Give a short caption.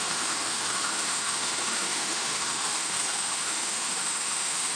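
Silica sand washing plant machinery running: a steady, continuous mechanical din from the conveyors, screw sand washer and vibrating screen, with a broad hiss and a faint steady whine through it.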